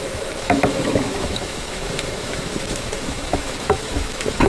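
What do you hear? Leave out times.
Underwater recording of a speargun and its shaft and line being handled, with a speared sea bass on the shaft: irregular sharp clicks and knocks over a low murmur of water.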